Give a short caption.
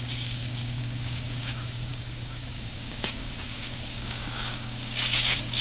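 RC model servos driving the ailerons in short bursts of high buzzing and clicking, again and again, over a steady low hum.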